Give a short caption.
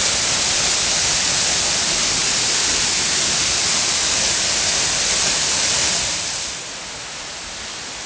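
Waterfall rushing.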